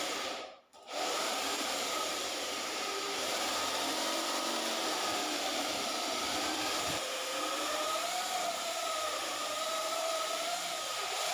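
Corded electric drill with a Forstner bit boring a concealed-hinge cup hole into a wooden cabinet door. Two short trigger pulses start the cut, then the drill runs steadily under load for about eleven seconds, its pitch wavering, and stops near the end.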